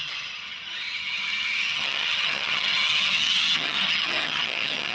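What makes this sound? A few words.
R/C truck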